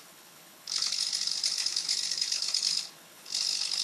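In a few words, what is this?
RC tank motor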